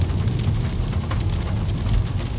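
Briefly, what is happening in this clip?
Heard from inside the cabin, a car drives on a wet road in the rain: a steady low rumble of engine and tyres on wet asphalt, with rain on the glass and body.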